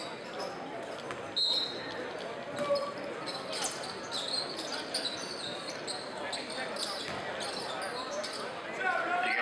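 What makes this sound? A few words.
buzzer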